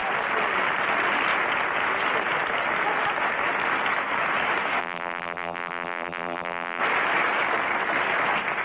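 Studio audience applauding steadily, easing off a little near the end.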